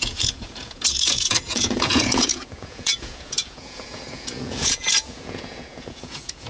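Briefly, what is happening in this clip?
Plastic ashtray being pulled out of a 1999 Chrysler Concorde's dash console by hand: a run of sharp plastic clicks and rattles.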